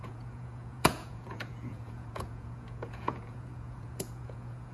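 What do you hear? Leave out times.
Plastic push-pin rivet being pried out of a scooter's plastic body panel with a screwdriver and worked free by hand: a handful of separate sharp plastic clicks.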